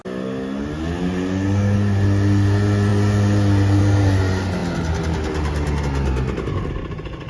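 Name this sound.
microcar engine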